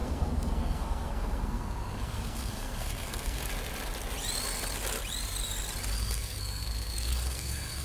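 Electric motor of a Tamiya TT-01D RC drift car whining at a high pitch. The whine starts about four seconds in with a quick rise and drop, then holds and wavers. A steady low rumble runs underneath.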